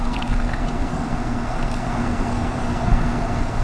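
Steady wash of swimming-pool water over a constant low hum, with a few faint small splashes.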